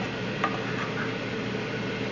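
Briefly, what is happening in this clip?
Kitchen cooking sounds: a steady hum and hiss with a few scattered clinks and taps of a spoon against a pan and plates.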